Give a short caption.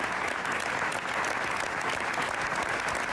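A large crowd clapping in steady, spontaneous applause.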